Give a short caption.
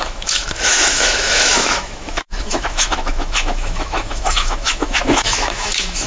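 Chewing and biting on fried skewered meat and a skewered sausage pulled off bamboo skewers, making many small clicks and crunches.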